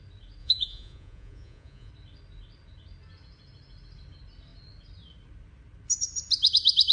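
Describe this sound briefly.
European goldfinch singing.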